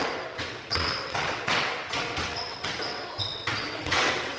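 Several basketballs bouncing on a wooden sports-hall floor during a shooting warm-up, irregular overlapping thuds echoing in the hall, with short high squeaks of sneakers on the floor.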